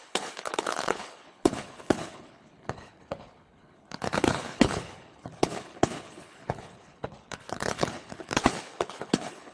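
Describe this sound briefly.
Fireworks display: shells launching and bursting in rapid, irregular volleys of sharp bangs, with a couple of short lulls.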